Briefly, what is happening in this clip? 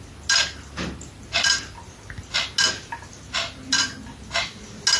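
Schatz quartz pendulum wall clock ticking: faint, quick, evenly spaced clicks.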